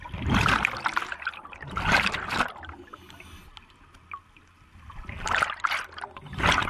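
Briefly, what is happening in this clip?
A scuba diver breathing through a regulator underwater.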